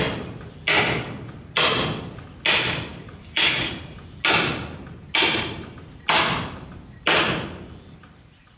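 Hammer blows driving a long 3/4-inch bolt into a wooden barn brace: nine steady strikes, about one a second, each with a short ringing tail, stopping near the end.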